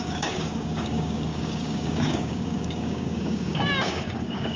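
Hyundai 215 LC excavator's diesel engine running steadily while the bucket digs into rocky soil, with a few sharp knocks of steel and stone. A brief high-pitched chirping comes near the end.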